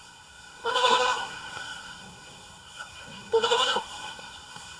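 Goat bleating twice: a call about a second in and a shorter one near four seconds.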